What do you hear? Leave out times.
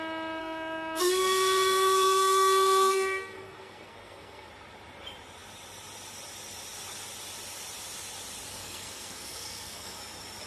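Steam locomotive whistle blowing on departure.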